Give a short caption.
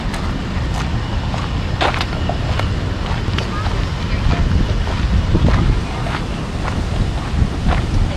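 RV rooftop air conditioner starting up.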